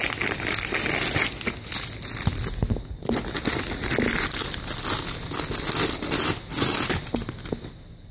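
Clear plastic zip-top bag crinkling and rustling in irregular bursts as it is handled and pulled open, stopping about a second before the end.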